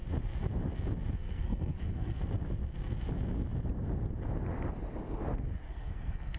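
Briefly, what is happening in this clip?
Wind buffeting an action camera's microphone as a mountain bike speeds downhill on asphalt, a steady low rush.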